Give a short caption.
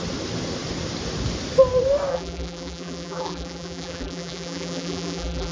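Small waterfall pouring steadily and splashing on rock and on a man standing beneath it.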